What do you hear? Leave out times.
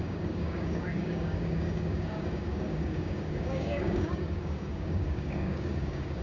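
Walt Disney World monorail in motion, heard from inside the car.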